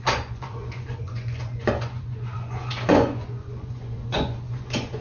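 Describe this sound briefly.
Irregular clunks and knocks as a D16Y8 intake manifold is worked by hand into place on a D17 engine and bumps against the AC line.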